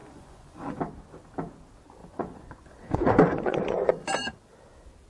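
Handling noises as the hydraulic lift control valve is cleaned and handled by hand: scattered small knocks and clicks, then a dense burst of rustling close to the microphone a little past the middle, ending in a short squeak.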